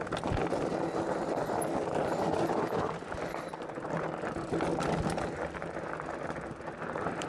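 Hiboy P6 fat-tire electric mountain bike riding over loose rocky ground: tyres crunching on stones, with many small clicks and rattles from the bike. It is louder for the first three seconds, then quieter.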